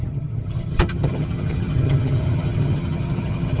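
A vehicle engine idling steadily with a low rumble, heard from inside the cab, with two sharp clicks about a second in.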